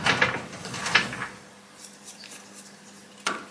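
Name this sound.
micrometer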